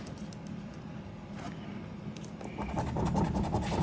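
A coin scratching the coating off a paper lottery scratch-off ticket in faint, short, irregular strokes.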